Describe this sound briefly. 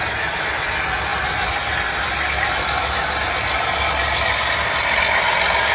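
Model railway diesel locomotive and coaches running along the track.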